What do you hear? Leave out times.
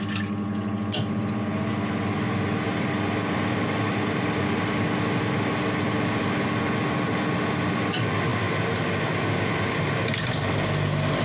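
Dometic self-contained marine air-conditioning unit running with a steady hum and held tones.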